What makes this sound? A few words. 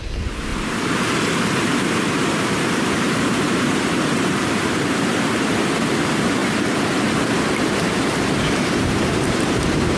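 rain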